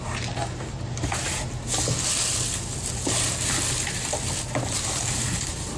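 Light handling noises: scattered small clicks and soft rustling, as of a plastic bag and small items being set down on a table, over a steady low hum.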